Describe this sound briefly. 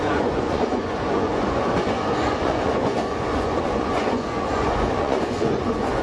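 Diesel railcar running steadily along the line, heard from inside the driver's cab: a steady engine drone with the rumble and clatter of the wheels on the rails.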